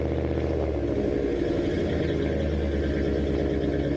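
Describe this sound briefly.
Exhaust of a 1996 Dodge Ram 1500 through a Flowmaster Super 44 chambered muffler, heard at the tailpipe.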